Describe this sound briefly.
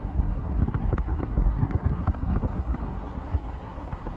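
Wind buffeting the microphone: a gusty low rumble with scattered irregular clicks.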